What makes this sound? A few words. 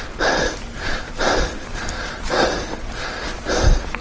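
breathing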